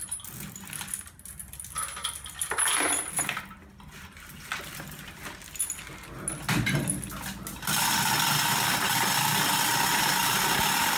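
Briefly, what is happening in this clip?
Steel lifting chain clinking and rattling as it is wrapped and hooked around a plastic-bagged car engine, in many sharp irregular clinks.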